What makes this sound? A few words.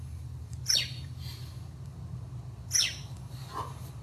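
bird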